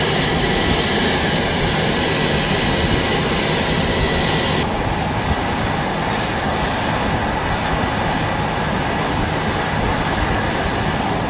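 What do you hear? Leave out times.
Jet aircraft engines running on an aircraft carrier's flight deck: a loud steady rush with several high whining tones.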